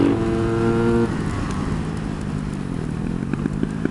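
Motorcycle engine held at steady high revs, then the throttle closes a little over a second in and the revs drop away for the bend. Near the end a quick run of sharp pops comes from the exhaust on the overrun.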